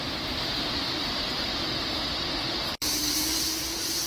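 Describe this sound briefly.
Steady rushing roar of floodwater pouring through a dam's open spillway gates.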